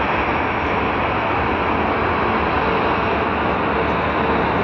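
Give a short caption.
Steady, loud jet noise from a Lufthansa Airbus A340-313's four CFM56 turbofans at high thrust as the airliner rolls down the runway.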